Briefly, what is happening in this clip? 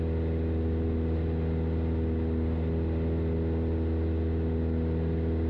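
Single-engine light airplane's piston engine and propeller running steadily at takeoff power through lift-off and the initial climb, heard from inside the cockpit as a loud, even drone.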